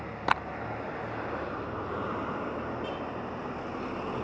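Steady outdoor noise on a roadside, with one sharp click about half a second in.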